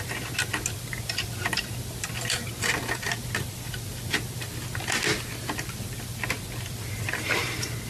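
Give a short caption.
Scattered light clicks and taps of plastic and metal as a car radio's front panel is pressed onto its metal chassis and its tabs slid into place.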